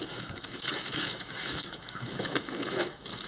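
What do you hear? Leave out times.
Poly deco mesh rustling and crinkling as it is gathered and pressed onto a wreath board, in short, irregular bursts of faint crackle and small ticks.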